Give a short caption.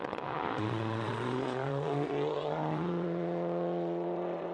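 Modified car engines revving and accelerating away one after another, their pitch climbing through the gears with drops at each shift.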